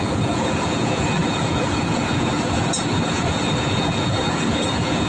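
Steady low rumble of a jet airliner's cabin in cruise: engine and airflow noise heard from a window seat over the wing.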